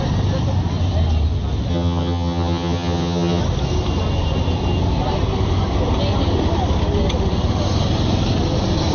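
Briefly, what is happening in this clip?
Busy street ambience: road traffic running steadily under people talking nearby, with a few brief high horn-like toots.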